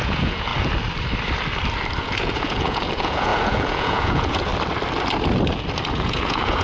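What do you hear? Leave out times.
Wind noise on the microphone over mountain bike tyres rolling on a gravel track, with the crunch of gravel and occasional clicks and knocks from the bike over bumps.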